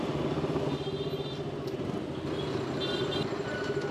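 Motorcycle engine running steadily while riding along, a dense pulsing rumble, with short high-pitched tones about one and three seconds in.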